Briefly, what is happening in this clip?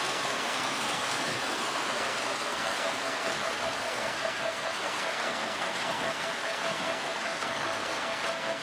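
Model electric trains running on a large train-garden layout.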